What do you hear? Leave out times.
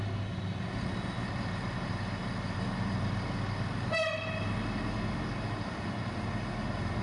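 CFR class 060-EA (LE 5100 kW) electric locomotive approaching with a freight train: a steady low hum that grows louder as it nears.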